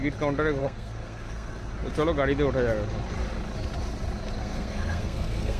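A steady low engine rumble, with voices talking over it near the start and again around one and a half to two and a half seconds in.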